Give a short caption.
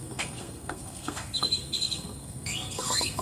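Scattered light clicks and scratches of a raccoon's claws gripping a wooden post as it climbs and clings.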